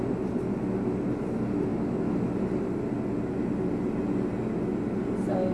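A steady low mechanical hum with no breaks or changes, under faint indistinct voices.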